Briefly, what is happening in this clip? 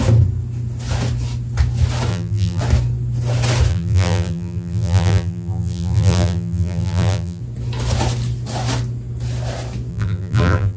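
A long-handled mop with a fluffy head being worked over a tiled floor.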